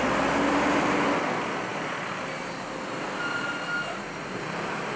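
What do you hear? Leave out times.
Street traffic noise.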